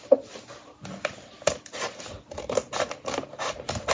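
Scissors cutting open a blind-bag packet: a series of short snips and crinkles, a few scattered ones at first, then coming quickly from about one and a half seconds in.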